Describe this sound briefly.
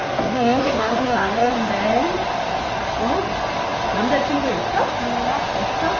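Handheld hair dryer blowing on wet hair, a steady rush with a constant hum.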